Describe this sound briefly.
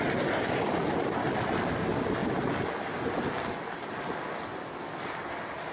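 Helicopter rotor chop from a helicopter flying past, with wind noise on the microphone.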